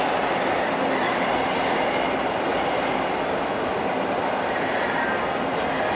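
Toronto TTC T1 subway train pulling out of an underground station, its cars rolling along the platform with a steady rumble of wheels on rail that eases slightly as it leaves. Faint high wheel squeal comes in now and then.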